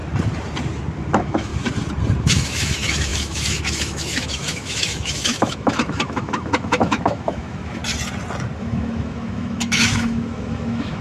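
A wooden strip scraping and levelling damp cement-and-sand mix across a metal tile mould, gritty and rasping, with a series of sharp clicks and knocks against the metal frame. Near the end, a scoop of dry mix is tipped onto the mould with a brief sandy rush.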